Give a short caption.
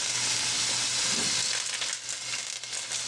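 Ribeye steaks searing in a hot stainless-steel pan over high heat: a steady sizzle with scattered crackles and pops.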